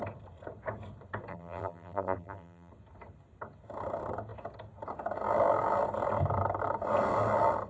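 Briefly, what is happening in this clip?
Laser dinghy under way in light wind: scattered clicks and knocks from its fittings and rigging.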